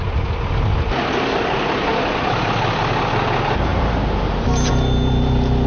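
A large bus's engine running at a stop, first as a broad rushing noise, then from about three-quarters of the way in as a steady low drone heard from inside the bus.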